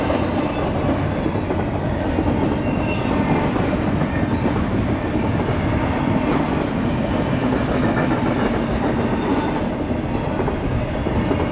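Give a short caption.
Double-stack container train rolling steadily past close by: a continuous rumble of its well cars' steel wheels on the rails, with repeated clicks as the wheels run over the rail joints.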